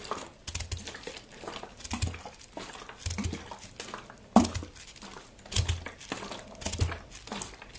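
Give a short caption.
Fingertips tapping and scratching on plastic bubble wrap.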